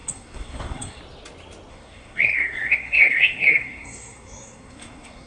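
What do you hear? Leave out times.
A songbird singing.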